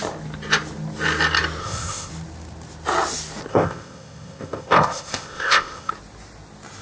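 Hands handling paint pots and small model parts on a wooden tabletop: a series of light knocks and clicks, the loudest about five seconds in, with a brief scrape a little after three seconds.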